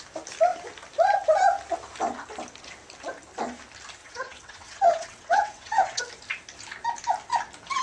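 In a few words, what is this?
puppy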